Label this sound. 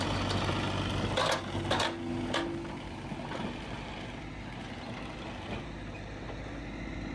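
excavator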